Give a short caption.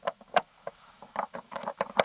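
Scattered light clicks and clatter of handling the Umarex Hammer .50 caliber airgun and its slugs, coming in several clusters with quiet stretches between.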